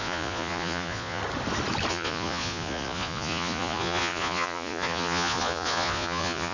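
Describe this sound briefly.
River water splashing in the shallows at the bank as a long-handled landing net is dipped and worked through it.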